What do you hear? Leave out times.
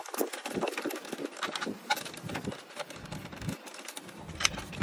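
Irregular light clicks, taps and handling knocks as an MKS HBL 6625 servo is worked into its mounting frame with a small hand tool.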